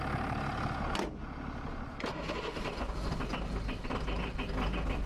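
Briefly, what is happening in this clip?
Diesel engines running in several abruptly cut clips: the Mercedes GLE 350d's three-litre inline-six diesel and the old Unimog 411's small 34 hp four-cylinder diesel.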